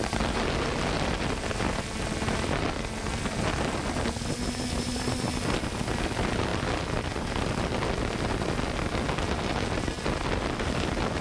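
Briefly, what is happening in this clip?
Small drone's electric motors and propellers running with a steady hum, under loud wind rushing over the microphone; the hum shifts in pitch a few times.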